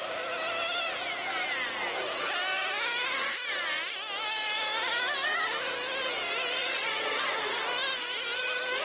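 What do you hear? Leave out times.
Several nitro RC sedans' small two-stroke glow engines running flat out together. Their high-pitched whines overlap, each rising and falling as the cars accelerate and back off around the circuit.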